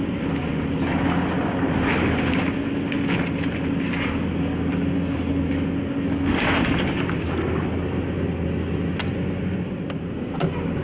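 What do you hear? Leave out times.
Engine idling steadily.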